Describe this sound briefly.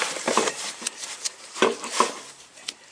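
Irregular clinks, clicks and rustling from hands handling tools, containers and a fill hose while the transfer case is being filled with fluid.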